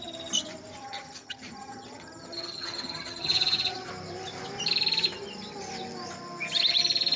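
Small caged songbird known in Indonesian bird keeping as 'flamboyan' singing repeated high, buzzy trilled phrases, the loudest with quick falling sweeps about six and a half seconds in.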